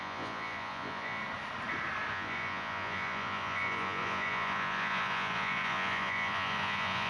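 HO scale model diesel train approaching, its running noise growing steadily louder, with a short ringing tone repeating about every two-thirds of a second.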